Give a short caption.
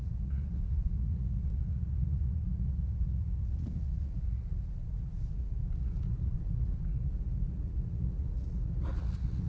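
Honda Clarity accelerating from a start in Econ EV mode, heard from inside the cabin.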